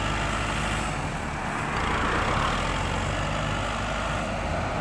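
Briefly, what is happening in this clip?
A farm tractor's diesel engine running steadily.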